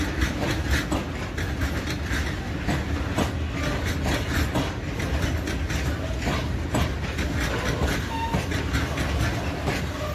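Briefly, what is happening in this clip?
Freight train of covered hopper wagons rolling past while pulling out of the station, its wheels clacking steadily over the rail joints above a continuous low rumble.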